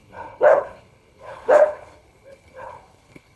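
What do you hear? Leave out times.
Dog barking in a series of short, irregular barks, three of them much louder than the rest.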